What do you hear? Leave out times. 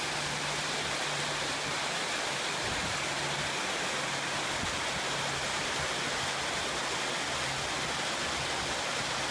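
Small sliding waterfall and creek.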